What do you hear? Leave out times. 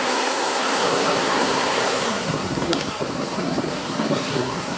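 Diesel engine of a JCB 418S wheel loader working hard while buckraking chopped maize up a silage clamp.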